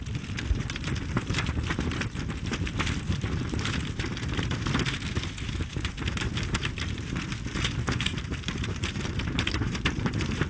Berlin-Tempelhof, Deutschland - barrier tape fluttering in wind
barrier tape marks a sanctuary for birds and other animals living on the ground. tape fluttering in cold north wind.
(SD702, Audio Technica BP4025)
1 April 2013, 15:20